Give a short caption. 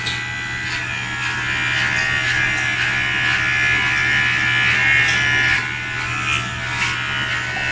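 Electric hair clipper buzzing steadily while trimming the nape of short hair, its buzz dipping and swelling a little as it is worked through the hair.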